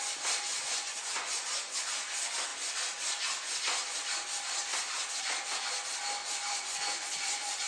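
Quick back-and-forth hand sanding of the sculpture's metal support rod with an abrasive strip, a steady scratchy rubbing of several strokes a second, polishing the metal back to a shine.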